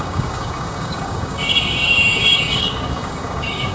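Diesel locomotive approaching with a steady low rumble. A high buzzing tone sounds twice over it, about one and a half seconds in for just over a second and again briefly near the end.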